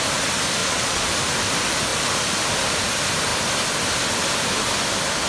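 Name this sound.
stream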